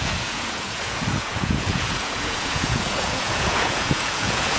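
Wind gusting on the microphone, an uneven low rumble, over the lapping of choppy lake water.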